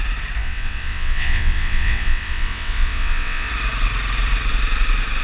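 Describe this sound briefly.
Honda 250 motorcycle engine running steadily as it rides along, a continuous low rumble under a hiss of air and road noise.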